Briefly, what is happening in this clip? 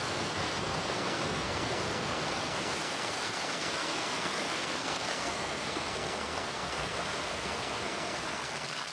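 Mountain stream rushing over rocks.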